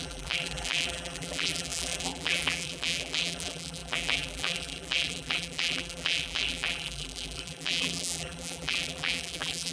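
Chalk writing on a blackboard: sharp, irregular taps and short scratches of the chalk as letters are formed, about two a second.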